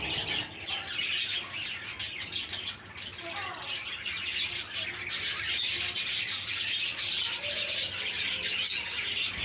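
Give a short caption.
Many budgerigars chattering at once: a dense, continuous stream of chirps and warbles, with a few louder calls standing out.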